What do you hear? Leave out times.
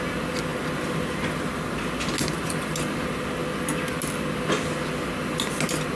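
Scattered small clicks and taps of metal tools being handled against an RCA jack held in helping-hands clips, over a faint steady hum.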